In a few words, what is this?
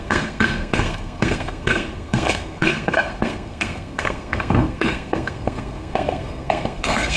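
spatula scraping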